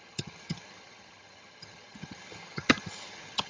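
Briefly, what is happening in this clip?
Computer keyboard typing: irregular single keystrokes and short runs of clicks.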